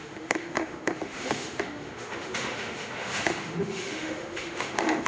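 Paper ballots being pulled from envelopes and laid down on a table: an irregular string of sharp paper rustles, snaps and taps.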